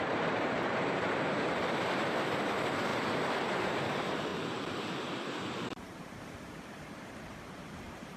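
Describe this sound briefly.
Muddy floodwater rushing in a steady loud roar of noise.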